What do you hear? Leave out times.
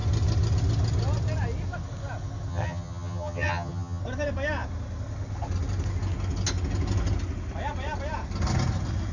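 V8 engine of a Jeep Wrangler YJ running at low revs as it crawls over rock, swelling and dipping with the throttle, with people talking over it.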